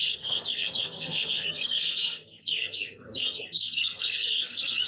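A flock of pet budgerigars chirping and chattering continuously, a dense overlapping twitter with a short lull about two seconds in.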